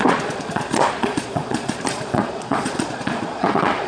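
Paintball markers firing in short, irregular bursts of rapid sharp pops.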